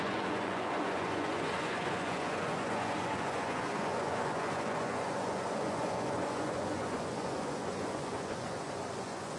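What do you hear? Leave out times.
F/A-18 Super Hornet jet engines on an aircraft carrier's flight deck.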